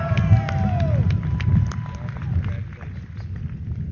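Audience clapping and cheering, with several voices whooping in the first second or so, then thinning to scattered claps over a low rumble.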